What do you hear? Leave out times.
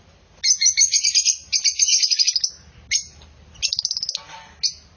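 A flock of lovebirds chattering: loud bursts of high shrill chirps and shrieks.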